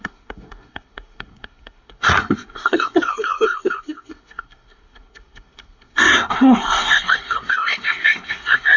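A person laughing in two bouts. About two seconds in, after a sharp click, comes a run of short 'ha' bursts, about four a second. From about six seconds in there is a longer, louder, higher-pitched fit of laughter.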